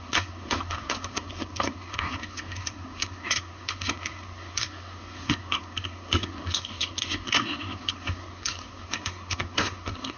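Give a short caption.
Irregular small clicks and taps from handling a Kato HO turnout and undoing the tiny screws of its bottom cover with a precision screwdriver, the loose screws being set down one by one, over a faint steady hum.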